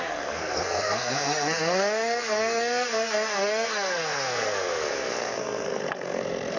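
Stihl MS 170 two-stroke chainsaw engine revved up from idle twice, its pitch wavering while held at high revs, then dropping back to a steady low idle before the engine is switched off at the very end.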